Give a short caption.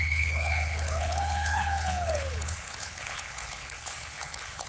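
Audience applause and cheering right after a live band stops playing, with several drawn-out rising-and-falling whoops over the clapping.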